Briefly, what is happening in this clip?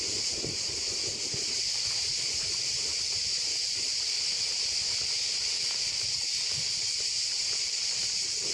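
Cicadas singing in a loud, steady chorus that never breaks.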